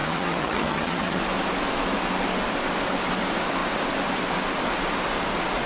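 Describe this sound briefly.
Waterfall rushing and splashing over rocks: a steady, unbroken rush of white water.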